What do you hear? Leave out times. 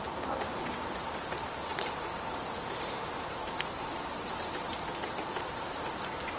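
Outdoor ambience: a steady faint hum and hiss, with scattered brief high-pitched bird chirps and a few faint clicks. There is no drumming rhythm.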